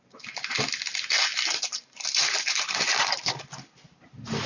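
Hockey card pack wrapper being torn open and crinkled in the hands, in three rustling stretches of a second or so each.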